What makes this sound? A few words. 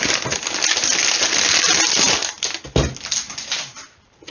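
plastic packaging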